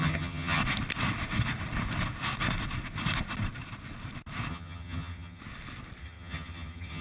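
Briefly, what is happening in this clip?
Wind buffeting an action camera's microphone as a skier descends through powder snow, with the skis hissing through the snow and a few sharp knocks.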